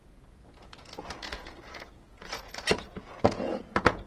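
Small metal snap-fastener parts clinking and rattling as they are picked from a pile and handled, with a few sharp clicks near the end.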